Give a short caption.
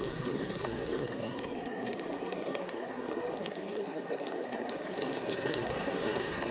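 Mushrooms frying in butter in a cooking pot.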